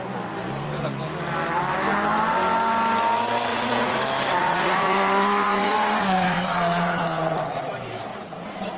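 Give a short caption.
Autocross racing car engines revving hard on a dirt track, the pitch climbing and dropping again and again as the cars accelerate out of corners and lift off, with two engines heard at once at times.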